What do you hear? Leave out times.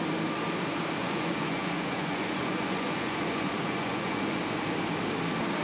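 A short loud hiss and a few knocks.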